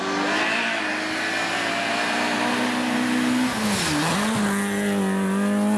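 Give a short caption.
Rally car engine running hard at high revs.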